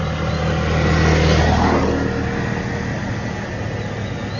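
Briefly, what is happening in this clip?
Motor vehicles passing by.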